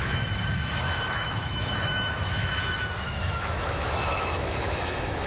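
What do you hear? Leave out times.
Boeing 757-200 jet airliner on final approach: engine whine over a low rumble.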